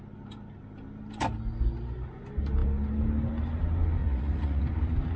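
1975 Jaguar XJ6's straight-six engine heard from inside the cabin as the car pulls away. There is a sharp click about a second in, then the engine note rises and grows louder as the car accelerates.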